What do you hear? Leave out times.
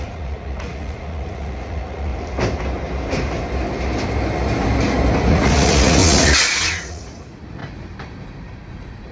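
Freight train rolling on jointed track: a steady low rumble with repeated clicks of wheels over rail joints.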